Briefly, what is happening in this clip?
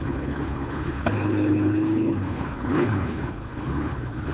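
1982 Suzuki GS1100E's air-cooled inline-four engine running under way, heard from on the bike.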